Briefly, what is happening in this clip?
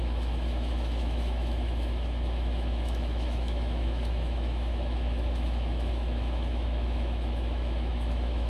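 Steady low mechanical hum with an even background hiss, unchanging throughout.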